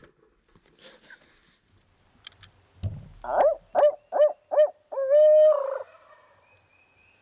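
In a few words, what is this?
owl hoot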